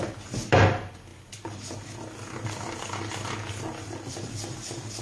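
A utensil beating batter in a mixing bowl, quick strokes about four a second that stop within the first half second, then one sharp knock just under a second in. After that only a faint low steady hum.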